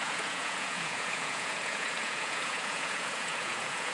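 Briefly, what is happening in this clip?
Shallow mountain stream rushing steadily over a rocky riffle, an even wash of running water.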